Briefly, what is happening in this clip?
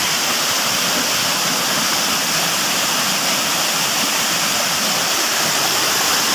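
Small waterfall pouring over rocks into a pool.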